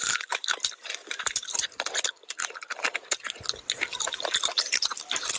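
Chewing and wet mouth clicks of a person eating curry-coated fish by hand, a dense run of quick, irregular clicks.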